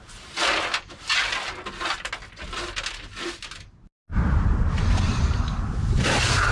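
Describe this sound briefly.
Hand brush sweeping grit and small debris across a van's bare metal floor in a series of short scraping strokes. A steady low rumble comes in after a cut.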